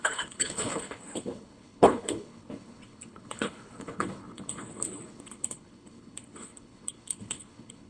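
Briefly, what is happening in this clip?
Irregular clicks, taps and knocks from hands handling a small model steam engine on its wooden base and other items on a workbench.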